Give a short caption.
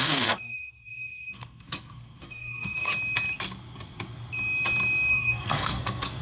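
Fire alarm system sounder in alarm, the sign that the smoke detector's alarm has been verified.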